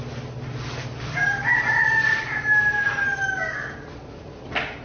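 A rooster crowing once, one long call of about two seconds that drops in pitch at the end. A short crackle of plastic packaging being handled follows about four and a half seconds in.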